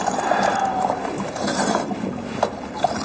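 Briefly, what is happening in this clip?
Water running from a bottled-water dispenser into cups.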